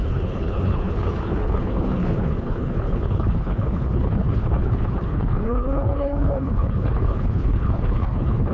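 Wind buffeting the microphone with the engine and tyre noise of a Yamaha NMAX 155 scooter cruising steadily at about 60 km/h.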